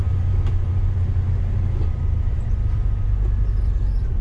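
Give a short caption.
Coach bus driving, heard from the driver's seat: a steady low engine and road drone.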